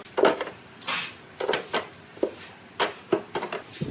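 Wooden boards and slats knocking and clattering against a wooden bed frame as they are set in place: a string of separate, irregular knocks.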